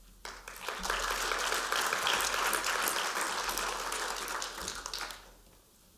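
Audience applauding, starting just under half a second in and dying away near the end.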